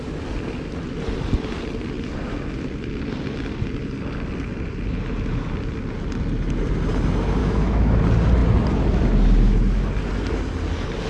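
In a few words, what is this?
wind noise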